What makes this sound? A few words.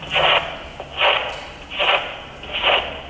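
radio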